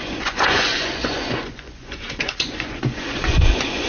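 Paper pages of a spiral-bound workbook being turned and handled: scattered rustles and sharp paper flicks, with a soft low thump a little before the end.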